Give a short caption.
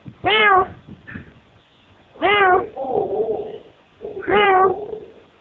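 Kitten meowing.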